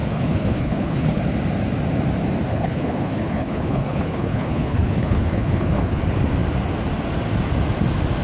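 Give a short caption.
Ocean surf breaking and washing up a sandy beach, heard as a continuous rushing noise, mixed with wind buffeting the microphone that adds a low, fluttering rumble.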